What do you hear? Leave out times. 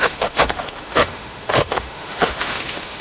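Shovel blades scraping and stabbing into dirt and dry leaves, backfilling and tamping soil around a cardboard concrete pier form, with many irregular sharp scrapes and crunches.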